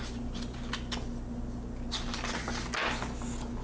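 Pages of a picture book being turned by hand: a few small clicks and soft paper rustles, with the loudest swish of the page about three seconds in.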